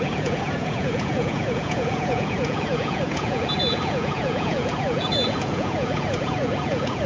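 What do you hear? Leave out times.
Many voices shouting and cheering together from the racing boats and the banks, over a steady motorboat engine hum.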